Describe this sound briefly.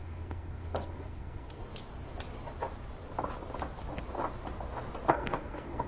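Irregular clicks and light metallic taps from a hand ratchet and tools tightening bolts on a lawn tractor engine, in short scattered runs with a few sharper clacks.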